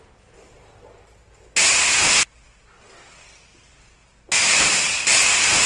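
Aerosol spray-paint can hissing in three short bursts as paint is sprayed onto a wall: one about one and a half seconds in, then two back to back near the end. Each burst starts and stops abruptly.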